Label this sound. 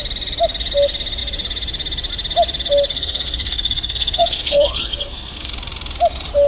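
cuckoo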